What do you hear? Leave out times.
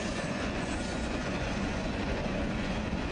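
Freight train of tank cars and covered hoppers rolling past close by, the wheels clattering on the rails with a thin wheel squeal.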